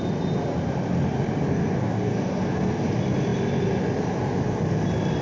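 Steady rumble and hiss of passing vehicles below a footbridge, with faint thin high squealing tones a few times.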